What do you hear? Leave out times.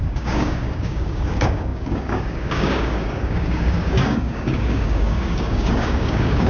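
Scrap metal and old appliances clanging and crashing as they are thrown onto a scrap pile: a long string of irregular metal impacts over a steady low rumble.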